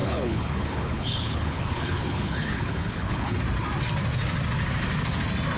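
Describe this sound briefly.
A steady low rumble of a motor vehicle running, with no clear changes.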